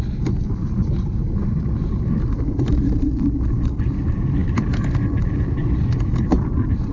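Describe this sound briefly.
Cyclocross bike being ridden hard over rough ground: a steady low rumble of wind and tyres.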